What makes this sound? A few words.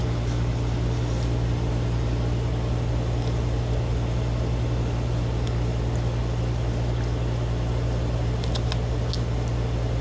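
fan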